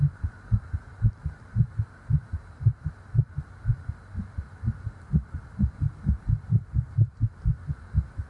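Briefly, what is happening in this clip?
Fast human heartbeat heard up close at the chest.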